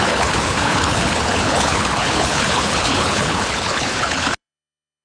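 Steady rush of a fast-flowing river, which cuts off abruptly near the end.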